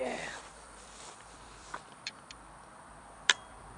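A short vocal sound from a person near the start, then a few faint taps and one sharp click about three and a half seconds in.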